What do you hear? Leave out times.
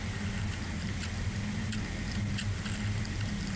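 Underwater sound from a Water Wolf camera towed through the water at about 2.5 knots.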